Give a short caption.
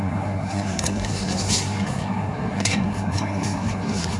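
Steady low hum with faint, scattered rustles and clicks from gloved hands working cotton pads against skin.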